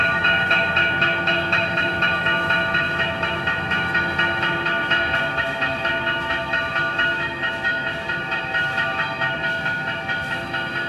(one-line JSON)
{"title": "Ayaviri, Puno, Perú Catedral Bells", "date": "2009-01-26 07:49:00", "description": "SOundscape bye ACM", "latitude": "-14.88", "longitude": "-70.59", "altitude": "3918", "timezone": "America/Lima"}